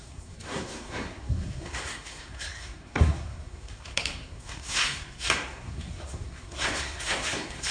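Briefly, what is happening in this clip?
Metal putty knives scraping and spreading filler over painted wall mouldings: a series of short scrapes and light taps.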